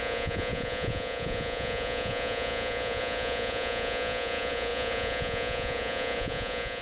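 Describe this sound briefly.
Gravity-feed air spray gun hissing as paint is sprayed, over the steady hum of an air compressor running, with gusts of wind buffeting the microphone in low thumps.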